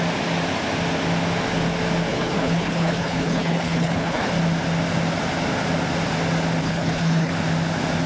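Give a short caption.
Loud steady rushing of a waterfall over the steady hum of a tour boat's engine.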